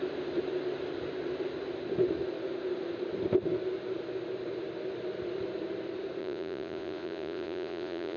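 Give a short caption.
Car cruising at highway speed, heard from inside the cabin: a steady drone of engine and tyre noise with a hum.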